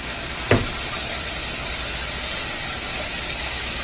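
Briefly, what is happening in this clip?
Oil sizzling steadily around ground pork and potato omelette patties frying in a nonstick pan.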